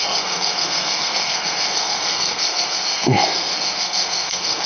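Insects chirring steadily in a high, pulsing drone, with a short grunt a little past three seconds and a sharp click from multi-tool pliers being worked by hand about four and a half seconds in.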